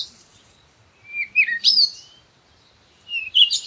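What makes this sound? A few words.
songbird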